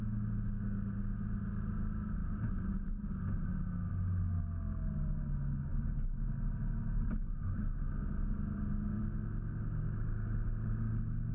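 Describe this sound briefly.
Motorcycle engine running under way, heard from a camera mounted on the bike, its pitch stepping up and down through throttle and gear changes on a winding road, over a steady rush of wind and road noise.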